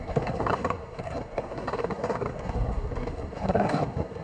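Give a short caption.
Electric hand mixer with wire beaters running steadily through a soft butter-and-egg batter in a glass bowl, its sound swelling and easing as the beaters are worked around the bowl.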